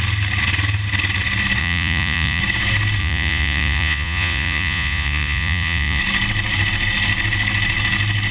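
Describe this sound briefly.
Kawasaki KLR dual-sport motorcycle's single-cylinder engine running steadily under way on a dirt trail, with wind and road noise at the camera mounted low by the front wheel.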